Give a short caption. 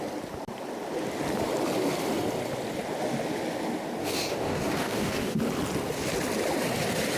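Sea swell surging and washing over rocks and kelp, with wind buffeting the microphone.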